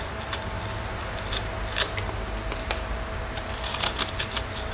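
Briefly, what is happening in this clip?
Freshly sharpened spoon knife slicing shavings from soft white pine.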